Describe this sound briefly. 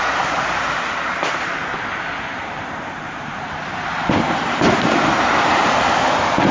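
Steady outdoor road-traffic noise, an even hum and hiss of passing cars.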